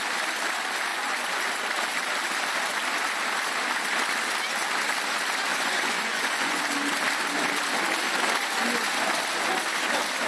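Large stadium crowd applauding, a dense, steady clapping that swells slightly toward the end, with scattered voices in it.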